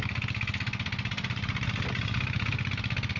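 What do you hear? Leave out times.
A small engine running steadily at an even speed.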